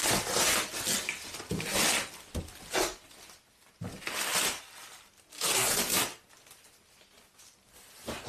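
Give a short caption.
A cardboard box being worked loose and lifted out of a larger shipping carton: cardboard scraping and rustling against plastic packing wrap in irregular bursts.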